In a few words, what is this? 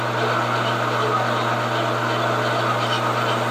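lathe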